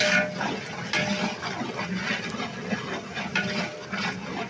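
Sliced onions frying in hot oil in a large metal pot, sizzling steadily while a long metal ladle stirs them. The ladle scrapes and knocks against the pot several times.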